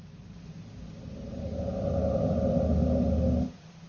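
A motor vehicle's engine rumble with a steady drone above it, growing louder over the first two seconds and then cutting off abruptly near the end.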